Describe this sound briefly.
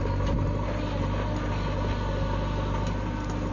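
Tractor running steadily, a constant low hum with an even mechanical drone over it.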